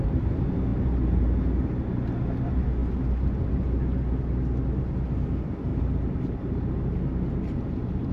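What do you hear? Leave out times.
Tour boat's motor running steadily, a low even hum that holds through without letting up.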